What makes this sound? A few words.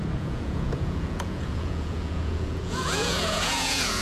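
FPV drone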